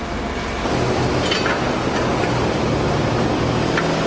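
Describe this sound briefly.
A vehicle engine running steadily, with scattered metallic clinks as the Valentine tank's steel track links and tow chain are dragged across the workshop floor.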